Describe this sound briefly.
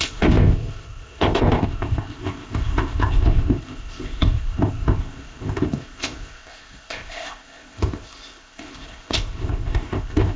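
Irregular metallic clicks and knocks of a small hand tool working screws out of a kerosene heater's sheet-metal burner housing.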